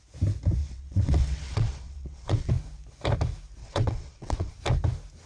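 Car brake and accelerator pedals being pressed and released repeatedly by a foot in a winter boot: a steady run of knocks and clicks, about two to three a second.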